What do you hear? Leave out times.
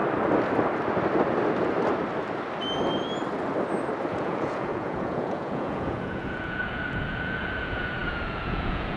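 Boeing 747 freighter jet engines on landing and touchdown.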